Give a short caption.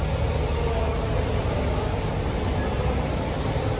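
Steady mechanical rumble and low hum of a gondola ropeway station's machinery: the tyre conveyors and drive wheels that move the gondolas around the terminal.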